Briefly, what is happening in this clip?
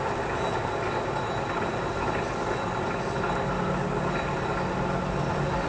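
Large metal lathe running steadily, a many-toned mechanical hum as it turns a big steel air shaft under the cutting tool.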